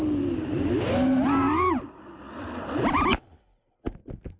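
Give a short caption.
FPV quadcopter's brushless motors (BrotherHobby Returner R5 2306 2450kv on Cyclone 5051 props) whining, the pitch rising and falling with the throttle.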